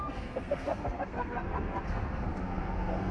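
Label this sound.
reversing alarm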